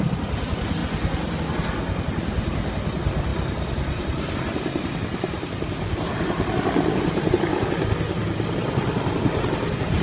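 Helicopter flying overhead, its rotor chop running steadily throughout and swelling somewhat about six seconds in.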